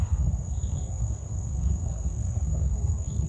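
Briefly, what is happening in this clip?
Outdoor field ambience: a steady, high-pitched insect drone over a low, fluctuating rumble, with a few faint bird chirps.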